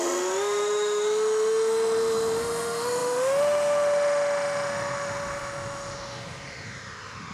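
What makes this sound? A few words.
RC jet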